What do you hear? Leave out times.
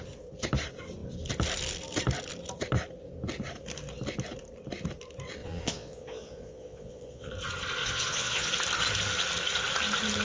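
A knife chops spring onions on a wooden cutting board.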